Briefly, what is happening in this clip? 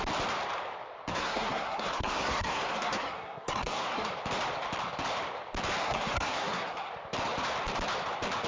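Many pistols firing together on a firing line, the shots overlapping into a dense crackle.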